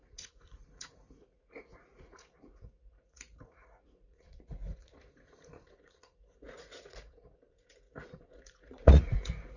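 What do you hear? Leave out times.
Close-up mouth sounds of someone chewing and biting fast food: irregular wet smacks and crunches.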